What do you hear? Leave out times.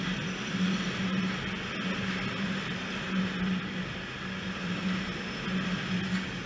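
A freight train of tank wagons running past at speed close by: a continuous, steady wheel-and-rail noise with an uneven low hum, until the last wagons go by.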